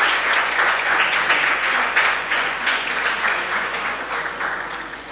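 A crowd applauding, many pairs of hands clapping together, the applause dying away gradually toward the end.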